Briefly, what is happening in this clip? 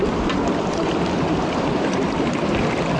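Mountain river rushing steadily over rocks.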